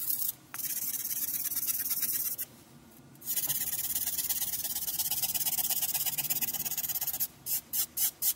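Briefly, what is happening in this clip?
Hand-held sharpening stone rubbed in rapid strokes along the steel blade edge of an M7 bayonet, a steady scraping broken by several short pauses.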